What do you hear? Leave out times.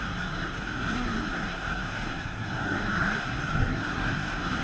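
Off-road motorcycle engine running under throttle, with a steady rush of wind over a helmet-mounted camera; the engine pitch rises and falls with the throttle.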